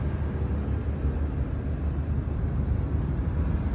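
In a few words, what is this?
road traffic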